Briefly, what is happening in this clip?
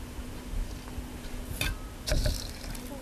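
A metal ladle clinks against a steel cooking pot a few times.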